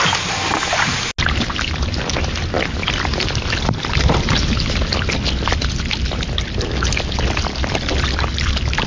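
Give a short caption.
Shallow muddy water splashing and trickling, with many small splashes and drips over a low rumble.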